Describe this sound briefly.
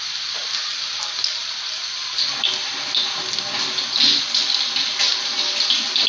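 A besan-coated bread slice (bread pakora) sizzling in shallow oil in a frying pan.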